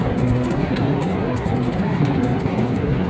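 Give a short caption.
Felt-tip marker pen scratching across a paper notepad as a line of words is written, over steady room noise.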